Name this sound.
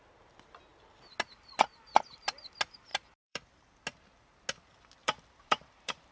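bamboo chopping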